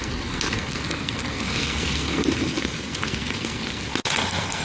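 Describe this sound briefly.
Food sizzling as it fries: a steady hiss broken by scattered sharp clicks and knocks of stirring.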